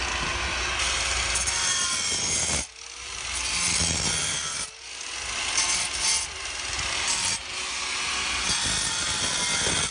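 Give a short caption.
Ryobi angle grinder cutting into a granite stone in repeated passes.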